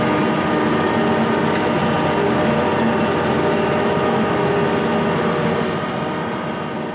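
Case IH Steiger 420 four-wheel-drive tractor's diesel engine running steadily under load while pulling a 16-row corn planter, heard from inside the cab as a steady drone with several held tones. It fades out near the end.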